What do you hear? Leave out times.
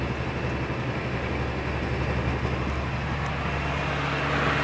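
A Mini car's engine and road noise heard from inside the cabin, with a steady low engine drone under the load of a long uphill climb.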